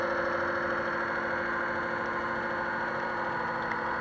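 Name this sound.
model boat motor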